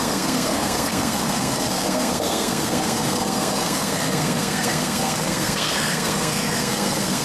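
Steady outdoor background hiss with a few faint, short falling chirps from small birds scattered through, and a soft tap about six seconds in.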